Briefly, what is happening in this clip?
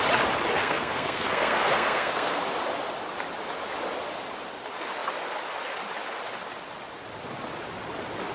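Ocean surf.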